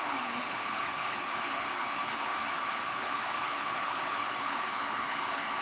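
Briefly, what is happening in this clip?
Handheld hair dryer running steadily, a rush of blown air with a steady whine from its fan motor.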